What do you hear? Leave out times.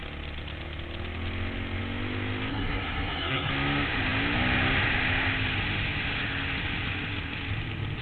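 Honda dirt bike engine pulling under throttle.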